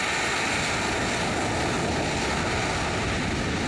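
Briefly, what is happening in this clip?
Boeing 737-800's CFM56-7B turbofan engines spooling up for takeoff.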